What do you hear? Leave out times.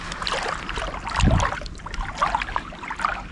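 Water splashing and trickling, irregular and close by.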